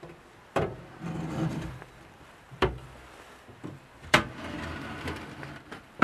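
Hinged glass covers over a caravan's gas hob and stainless-steel sink being lifted open by hand: four sharp knocks as the lids are handled and set back, with rustling in between.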